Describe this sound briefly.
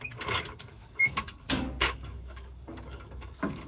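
Floor jack being slid under the car and set beneath the transmission.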